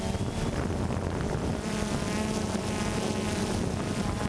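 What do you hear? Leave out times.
Multirotor drone's electric motors and propellers whirring loudly and steadily, recorded by the GoPro on the drone itself, with heavy rushing air from the rotor wash and wind. The motor pitch drifts up and down as the drone manoeuvres.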